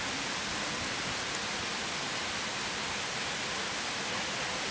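Skewered salmon and vegetables sizzling over campfire coals: a steady hiss with a few faint crackles.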